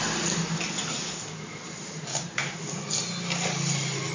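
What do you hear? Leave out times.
Hands squishing and kneading a soft potato and bread mixture in a plastic bowl, with a few sharp knocks of the bowl against the stone counter, over a steady low hum.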